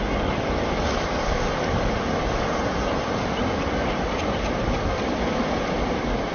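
Sea waves breaking and washing up a pebble beach: a steady rushing noise with a strong low rumble.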